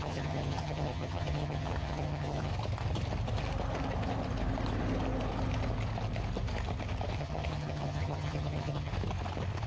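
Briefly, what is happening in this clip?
Hooves of a string of ridden horses clip-clopping on an asphalt path: many overlapping, irregular hoof strikes as the line of horses passes.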